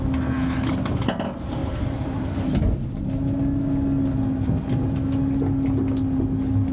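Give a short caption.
McNeilus rear-loader packer running a compaction cycle. The truck's hydraulic pump whine rises and falls several times as the engine speeds up to drive the blade, amid clanks and scraping of metal and garbage in the hopper.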